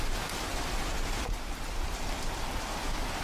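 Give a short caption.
Heavy rain falling steadily on grapevine leaves, a dense hiss with a deep low rumble underneath for much of the time.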